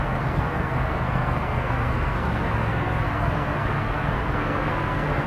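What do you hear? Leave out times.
Steady rumble of city traffic.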